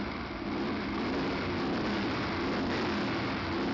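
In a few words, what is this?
motorcycle exhaust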